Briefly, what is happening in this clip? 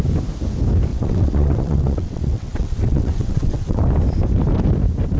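Wind buffeting the camera's microphone: a loud low rumble that rises and falls in uneven gusts.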